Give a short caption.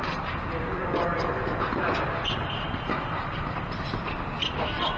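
Doubles tennis rally on a hard court: sharp racket strikes and ball bounces at irregular intervals, with players' voices in between, inside an air-supported tennis dome.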